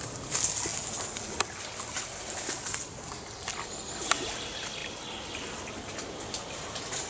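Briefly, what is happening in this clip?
Small waves lapping and trickling at the water's edge.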